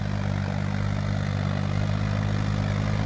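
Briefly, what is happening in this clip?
Deutz-Fahr Agromaxx 60 diesel tractor running steadily while pulling a working rotary tiller through dry orchard soil.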